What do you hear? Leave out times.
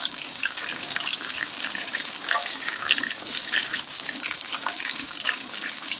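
A whole fish going into hot oil to deep-fry.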